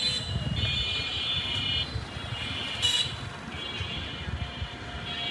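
Busy street traffic with a low rumble of engines and wheels, and repeated high-pitched, buzzy vehicle horn blasts of about a second each. A sharp knock sounds a little past two and a half seconds in.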